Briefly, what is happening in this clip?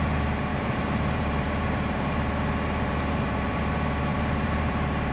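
Light aircraft's piston engine and propeller droning steadily.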